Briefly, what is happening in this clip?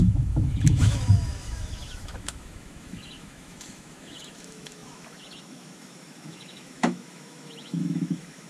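Water moving gently around a small boat.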